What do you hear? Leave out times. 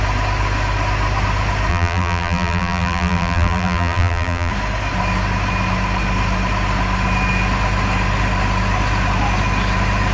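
Kenworth T360 tow truck's diesel engine running steadily while it drives the winch pulling a wrecked truck up the tilt tray, with a steady whine above the engine note.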